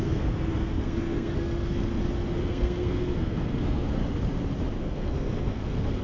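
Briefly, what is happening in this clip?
Yamaha R3's parallel-twin engine cruising in sixth gear on its stock exhaust, its steady tone sinking slowly in pitch as the bike eases off a little. Heavy wind noise over the microphone.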